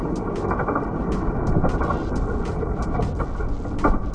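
Diecast toy cars rolling down an orange plastic drag track: a steady low rumble of small wheels on plastic, with light clicks throughout and a louder swell about four seconds in.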